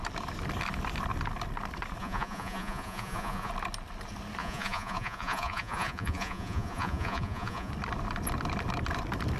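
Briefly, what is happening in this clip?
Off-road bicycle ridden over a bumpy grass and dirt course, heard from a handlebar-mounted camera: a constant irregular clatter of rattles and knocks from the bike and mount over a heavy rumble of wind and tyre noise.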